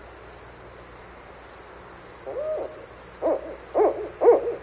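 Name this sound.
animal call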